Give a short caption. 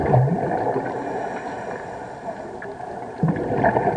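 Scuba regulator breathing heard underwater.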